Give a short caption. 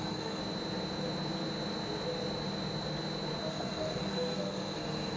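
Large oil-country lathe running under power in its semi-automatic threading cycle, with the spindle turning and the carriage feeding: a steady machine hum with several whining tones.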